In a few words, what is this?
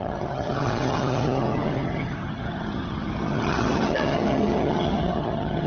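vehicle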